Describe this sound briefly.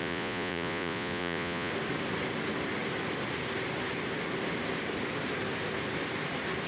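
Steady loud rushing noise of a coffee wet-processing plant: water pouring from a pipe into a tank of coffee cherries, with the processing machines running.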